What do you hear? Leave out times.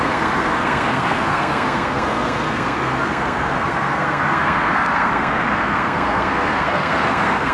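Steady road traffic noise.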